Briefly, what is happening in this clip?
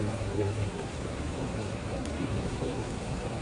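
Steady background hiss that sounds like rain or running water, with a faint low hum coming and going underneath.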